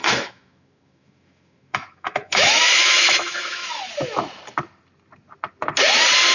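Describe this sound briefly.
Scattered clicks and knocks of hands and tools working on a laptop's plastic base and pulling out its optical drive.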